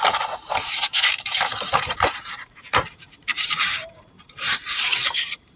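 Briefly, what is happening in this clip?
Paper rustling and rubbing as the pages of a hardcover picture book are handled and a page is turned, in several short spells with pauses between them.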